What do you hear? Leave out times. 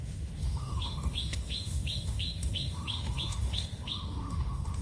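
Birds calling.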